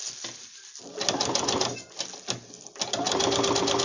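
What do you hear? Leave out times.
Domestic electric sewing machine stitching binding onto a thick felt panel.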